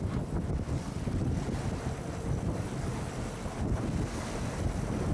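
Wind buffeting the microphone over the rush and splash of sea water churning along a moving boat's side, a steady loud noise without let-up.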